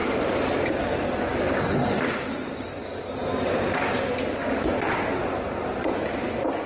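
Large kitchen knife chopping through a big fish's body on a wooden chopping block: about ten sharp, irregularly spaced knocks of the blade striking the wood, with the sharpest pair near the end.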